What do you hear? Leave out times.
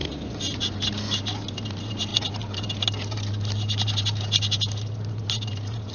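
Insulated electrical wires being fed by hand through the mast's tubing: a run of small scratching and rubbing sounds as the wire slides and is handled.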